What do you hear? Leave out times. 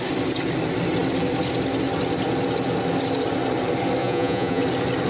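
Steady machinery noise in a machining hall: a constant hum with a few steady tones over an even hiss.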